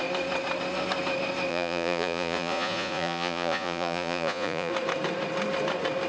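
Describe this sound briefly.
Small electric motors and gear drive of a 1/16-scale RC jaw crusher model running steadily: an even whine with fast, light clicking.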